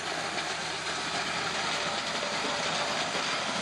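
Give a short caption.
A plow truck's engine running under load while its front plow and wing blade push through loose dirt, with a loud, steady rushing hiss.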